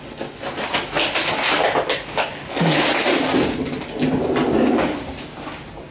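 Banana pieces being handled and pressed into flour on a plate: irregular rustles, taps and scrapes of hands, food and crockery, busiest around three seconds in.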